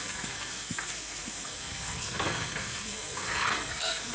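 Steady hiss of steam escaping from a standing narrow-gauge steam locomotive, with two short scraping rushes as a shovel digs into the coal and a sharp clink near the end.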